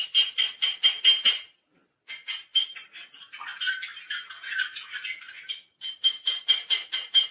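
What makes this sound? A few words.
spoon and glass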